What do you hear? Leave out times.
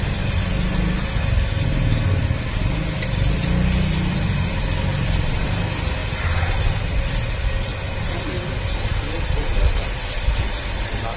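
Portable air compressor running with a steady low hum, pumping air to the tyre while it is being inflated.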